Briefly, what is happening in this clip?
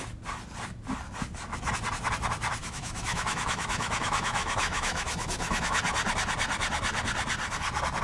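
Paintbrush scrubbing paint onto a canvas.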